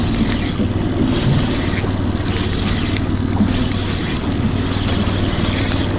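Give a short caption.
Boat's outboard motor running steadily at trolling speed, with scattered light clicks from a spinning reel as a hooked trout is played on a light rod.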